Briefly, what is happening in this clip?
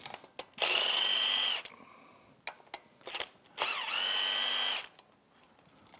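Cordless power driver spinning out bolts on a Yamaha F225 outboard's cylinder head, one after another in the loosening sequence.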